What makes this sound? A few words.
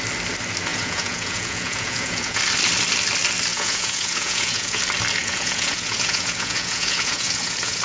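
frying fish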